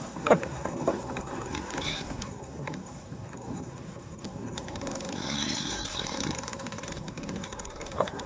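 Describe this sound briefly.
Water washing against a wooden rowboat's hull. A few sharp knocks on the boat stand out.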